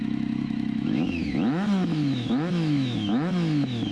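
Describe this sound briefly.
Triumph Daytona 675's inline three-cylinder engine, very loud through an SC Project replica exhaust with a custom baffle, idling steadily.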